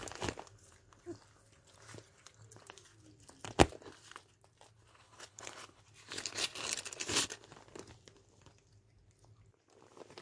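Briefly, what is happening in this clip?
Mother cat chewing and tearing at her newborn kitten's remains, moist crunching in separate bouts.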